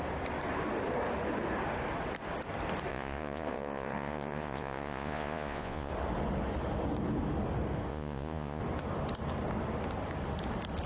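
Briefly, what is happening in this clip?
Steady rumble of an airliner being pushed back by a tug on an airport apron.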